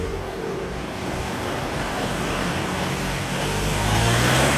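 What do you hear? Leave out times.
A motor vehicle passing close by on a road.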